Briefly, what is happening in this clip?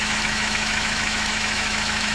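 Car engine idling steadily in the open engine bay, with a steady low hum running through it.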